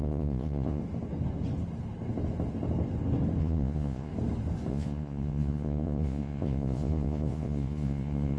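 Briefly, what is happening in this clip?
Electric train running on the rails, heard from inside the front car: a steady rumble of wheels on track with occasional clicks.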